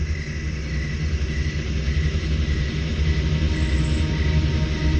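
A low rumbling drone of eerie background ambience, growing steadily louder, with crickets chirping. Faint held tones come in near the end.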